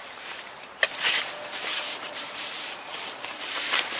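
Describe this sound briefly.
Nylon fabric of a folding camping cot and its carry bag rustling and rubbing in long strokes as the bag is pulled off and the cot bed is shaken out, with a couple of sharp clicks from the cot's metal frame.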